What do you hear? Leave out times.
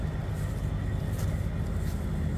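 Heavy wrecker tow truck's diesel engine running steadily in the background.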